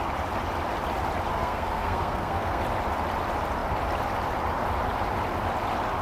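Shallow creek water running over a gravel and cobble bed: a steady, even rush of flowing water.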